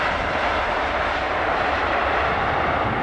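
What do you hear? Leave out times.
Airbus jet airliner on its landing roll, passing close.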